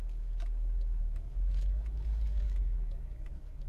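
Honda Civic Type R (FD2) on the move, heard from inside the cabin: a steady low rumble of its K20A four-cylinder engine and tyre road noise.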